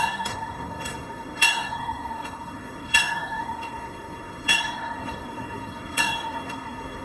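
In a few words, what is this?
crossing bell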